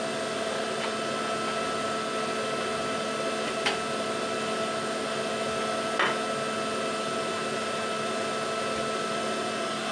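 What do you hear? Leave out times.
A 1950s Vactric W404 cylinder vacuum cleaner running steadily with a whine over a hiss, its suction weak, which the owner puts down to the hose or the machine itself.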